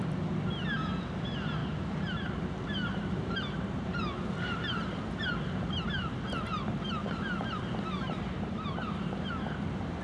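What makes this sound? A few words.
birds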